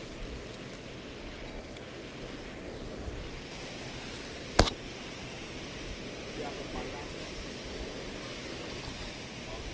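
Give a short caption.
Steady rush of water pouring through a dam spillway, with wind on the microphone.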